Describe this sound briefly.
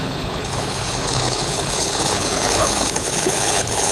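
Stick (MMA) welding arcs from two mini inverter welders burning 2.5 mm electrodes at maximum current, making a steady crackling sizzle.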